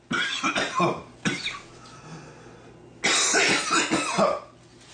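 A man coughing in two fits: a run of coughs starting just after the start, then a second, longer run a little past three seconds in.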